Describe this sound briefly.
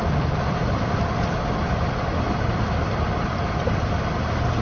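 Steady low outdoor rumble with a faint steady hum above it, like distant traffic.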